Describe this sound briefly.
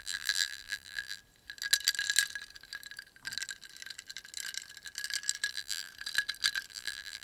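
Ice cubes rattling and clinking against the inside of a frosted glass mug of water as the mug is swirled close to the microphone, in repeated swells of fine, crisp clinks.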